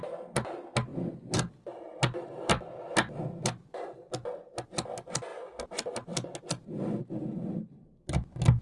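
Small magnetic balls clicking as they snap together and are pressed into place by hand, in sharp irregular clicks several times a second. Near the end come a few heavier knocks as the joined sheet of balls is handled and bent.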